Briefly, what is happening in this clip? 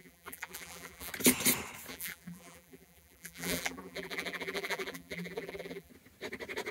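Ballpoint pen hatching on sketchbook paper.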